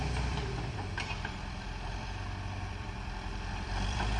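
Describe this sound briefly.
Caterpillar D4H crawler bulldozer's diesel engine running steadily while working.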